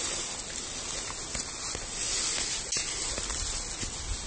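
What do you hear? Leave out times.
Hands crumbling moist soil and tearing apart a clump of matted grass roots: soft rustling and crumbling, with a few faint clicks.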